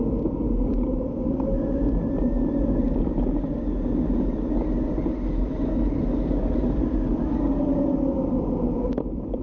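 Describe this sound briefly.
Wind rumbling over the microphone of a handlebar-mounted camera, mixed with tyre noise from a bicycle rolling fast on asphalt; the rumble is steady and loud.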